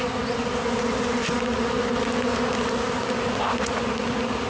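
Honey bees buzzing around a newly installed hive: a steady low hum with a fainter higher overtone. There are a few faint clicks, one a little over a second in.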